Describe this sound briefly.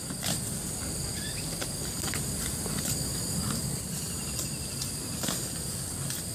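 Bali cow grazing in tall grass: scattered short snaps and rustles of grass being torn off, over a steady high hiss.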